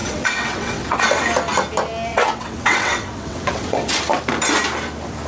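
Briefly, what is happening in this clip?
Small aluminium stew pots clinking and knocking as they are gripped with metal pot tongs and shifted over gas burners, a rapid irregular series of metallic clinks, some ringing briefly, over a steady hiss.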